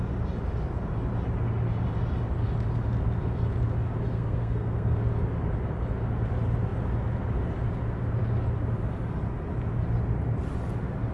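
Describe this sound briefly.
Diesel engines of a 56 m Coast Guard patrol vessel running as it comes into harbour.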